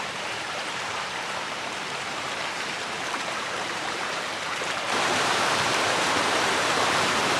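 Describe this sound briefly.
Woodland stream running high with rain and snowmelt: a steady rush of water.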